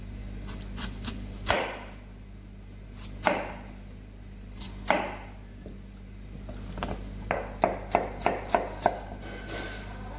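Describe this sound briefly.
Chef's knife cutting a peeled green apple on a cutting board.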